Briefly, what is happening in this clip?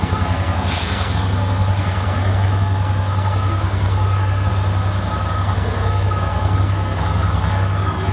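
Class 67 diesel locomotive's two-stroke V12 engine running under load with a steady low hum while it propels its train away.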